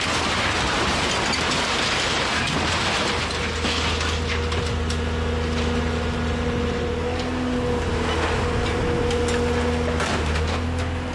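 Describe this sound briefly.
Engine of a hydraulic grapple loader running steadily, with a hydraulic whine that comes and goes as the grapple works.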